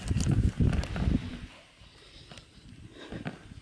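Footsteps on loose sand, with low thuds and rustles during the first second and a half.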